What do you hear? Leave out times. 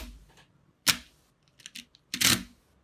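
Small neodymium magnetic balls clicking and rattling as a sheet of them is split with plastic cards and handled: irregular sharp clicks and short clatters with quiet gaps between.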